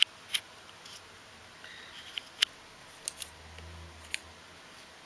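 A handful of sharp clicks, several in quick pairs, from the front-panel keys of an OWON HDS1022M-N handheld oscilloscope being pressed while paging through its menus. A low rumble of handling noise comes in a little past the middle.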